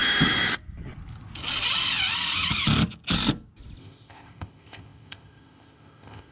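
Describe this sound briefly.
DeWalt 20V cordless drill/driver driving screws through a metal flashing strip into the wall.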